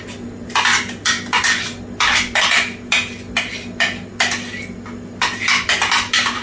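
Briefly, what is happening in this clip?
A spoon scraping and knocking against a small bowl in quick, irregular taps, working blended asparagus paste out into a pan. A steady low hum runs underneath.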